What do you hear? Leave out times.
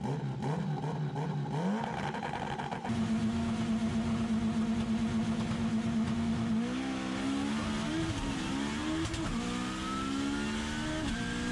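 Twin-turbo Toyota MR2 drag car's engine held at a steady high rev on the launch limiter, with repeated quick revs up and down in between.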